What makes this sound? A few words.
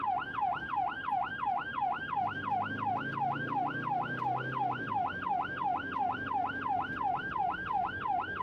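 ambulance siren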